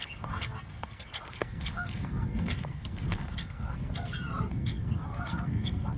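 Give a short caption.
A flock of waterbirds calling from the saltmarsh, many short overlapping calls, over wind rumbling on the microphone.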